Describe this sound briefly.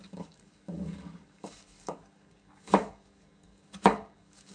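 Kitchen knife chopping onion into dice on a plastic cutting board.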